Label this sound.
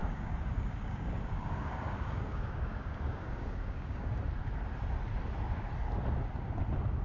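wind noise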